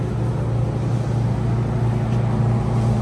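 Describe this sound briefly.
Steady machine hum with a low, constant pitch that does not rise or fall.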